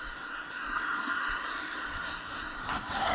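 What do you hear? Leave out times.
Surf washing over a rock ledge as a steady hiss.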